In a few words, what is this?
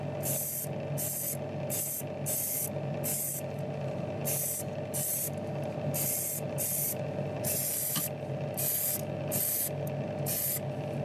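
paint sprayer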